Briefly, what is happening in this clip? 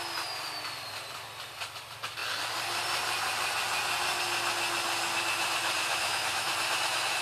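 Hand-held electric drill boring into massaranduba hardwood planks, running in three long stretches.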